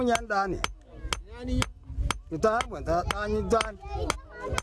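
Blacksmith's hand hammer striking metal in steady, sharp blows about twice a second, with people talking over the hammering.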